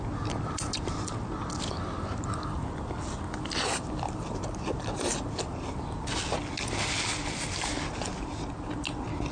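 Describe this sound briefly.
Close-miked chewing of a Nashville hot chicken sandwich: soft mouth clicks and smacks with a few louder crunches.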